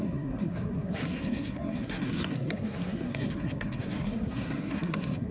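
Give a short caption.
A stylus writing on a tablet: short, irregular taps and scratches of the pen tip as the strokes are drawn, over a steady low hum.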